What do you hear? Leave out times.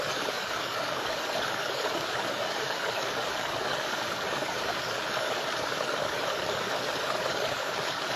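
Water of a small rocky stream pouring down over stones in a little cascade, a steady rushing.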